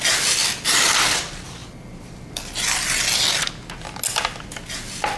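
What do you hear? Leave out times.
Sheets of stiff paper rustling and flapping as they are handled.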